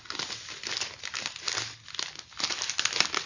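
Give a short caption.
Small clear plastic bags of diamond-painting drills crinkling in the hands as they are handled one after another: a dense, continual run of crackles.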